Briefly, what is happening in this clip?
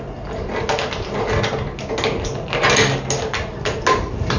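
Braided steel flexible hose nuts being unscrewed by hand from chrome angle valves: irregular small metallic clicks, scrapes and knocks.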